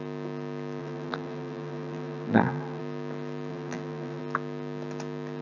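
Steady electrical hum with many overtones picked up by the recording chain, with a few faint clicks.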